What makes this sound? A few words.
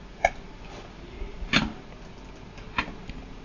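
computer mouse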